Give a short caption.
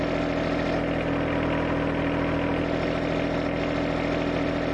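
John Deere 1025R compact tractor's three-cylinder diesel engine running steadily.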